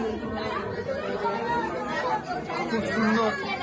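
Several people talking at once: overlapping chatter of a small gathering.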